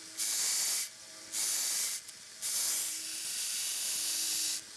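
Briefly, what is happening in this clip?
Steel screwdriver shank being ground on a 1x30 belt sander with a coarse 40-grit belt, throwing sparks: a harsh hiss with each pass of the steel against the belt, over the sander's motor running steadily.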